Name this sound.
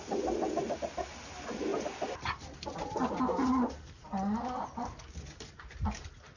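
chicken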